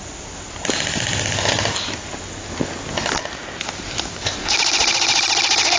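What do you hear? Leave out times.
M4-style airsoft rifle firing on full auto.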